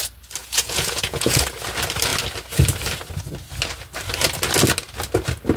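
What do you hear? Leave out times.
Plastic packaging, grey poly mailer bags and zip-lock bags, rustling and crinkling as it is handled and moved. It comes in irregular bursts.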